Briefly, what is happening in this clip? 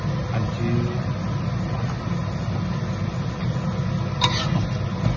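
Metal spatula scraping and knocking against a steel wok while stir-frying onions, ginger and tomato, over a steady low hum.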